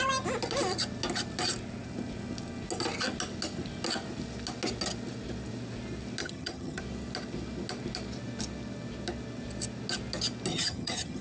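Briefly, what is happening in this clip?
Metal slotted spoon stirring and scraping in a stainless steel skillet, clinking against the pan in bursts with short pauses between them. Underneath, onions, garlic and melting butter sizzle lightly as they cook down.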